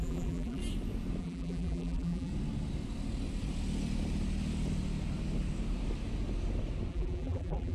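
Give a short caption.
Engine and road noise of a moving angkot minibus heard from inside it, a loud steady low rumble whose engine note rises and falls as it changes speed.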